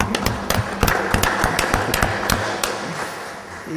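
Brief scattered applause from a small audience: a few people clapping, thinning out after about three seconds.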